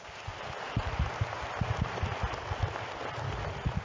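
Audience applauding steadily, building up over the first half second, with a few scattered low thumps.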